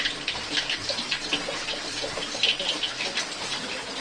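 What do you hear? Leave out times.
Steady rush of running water, with small clicks and snaps from green vegetable stems being trimmed and snapped by hand.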